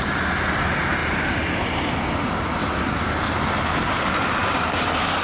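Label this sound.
engine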